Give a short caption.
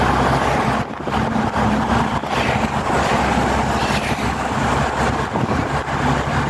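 Engine and road noise heard from inside a moving vehicle: a steady low engine drone under continuous tyre and wind noise.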